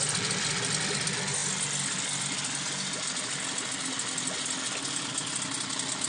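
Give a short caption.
Evinrude 15 hp two-stroke outboard motor running steadily in a test tank, with water churning around its lower unit.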